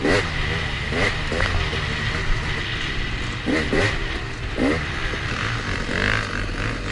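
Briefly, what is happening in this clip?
Dirt bike engine revving hard and easing off, over and over, its pitch climbing in several long pulls and dropping back in between, with clattering underneath.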